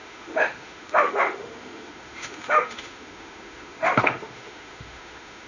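A dog barking: about seven short barks at uneven intervals, with a quick pair near one and a half seconds in.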